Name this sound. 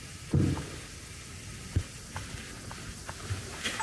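thump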